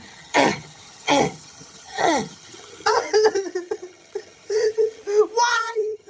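A high-pitched voice laughing: four falling-pitch cries in the first couple of seconds, then rapid giggling from about halfway through.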